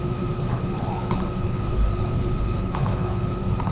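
Computer mouse clicking: three quick pairs of clicks, about a second in, at three seconds and near the end, over a steady faint hum of room tone.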